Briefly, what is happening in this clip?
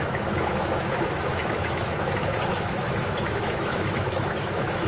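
Shallow rocky stream running over stones in small cascades: a steady rush of water.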